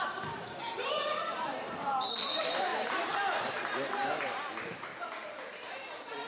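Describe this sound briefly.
Basketball dribbled and bouncing on a hardwood gym floor among players' running feet, under indistinct shouting and chatter from players and spectators, echoing in the gymnasium.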